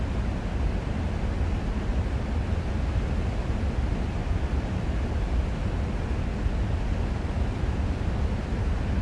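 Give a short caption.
Waterfall's steady rush of falling water, an even, unbroken noise heaviest in the low end.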